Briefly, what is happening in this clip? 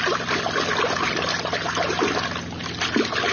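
A hand swishing and scrubbing a small toy vehicle in a basin of muddy water.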